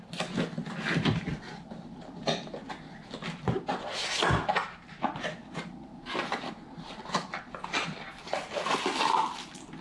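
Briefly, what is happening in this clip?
Unboxing handling noise: a small cardboard product box being opened and emptied, with cardboard flaps and inserts scraping and tapping, wrapping rustling and parts set down on a table. The sounds come in irregular bursts, with a few sharper knocks among them.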